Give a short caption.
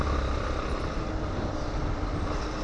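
Motorcycle engine running under way in traffic, heard from a helmet-mounted camera with wind and road noise.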